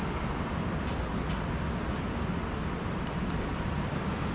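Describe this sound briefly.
Steady city street noise: a low, even rumble of traffic with no distinct events standing out.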